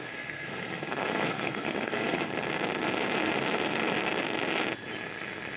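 Bunsen burner running on a roaring flame: a steady rushing hiss that falls away suddenly about four and a half seconds in, leaving a quieter hiss.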